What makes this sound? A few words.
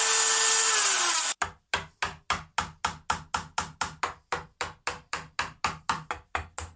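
mallet and chisel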